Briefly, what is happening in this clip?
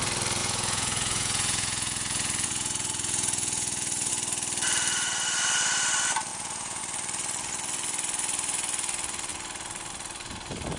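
Homemade mini bike's 5 hp small engine running and pulling away, growing steadily fainter as the bike rides off down the road.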